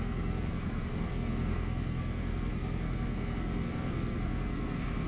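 Single-engine light aircraft's piston engine idling steadily on the ground, heard from inside the cockpit, with the even low throb of its firing pulses.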